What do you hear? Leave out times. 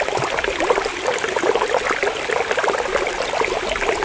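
Water rushing steadily through a narrow gap cut in a mud bank, splashing as it spills down.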